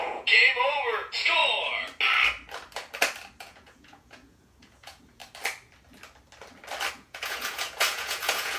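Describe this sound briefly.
Plastic clicking and rattling from a Bop It Extreme toy being worked by hand, its controls and spinner clicked over and over.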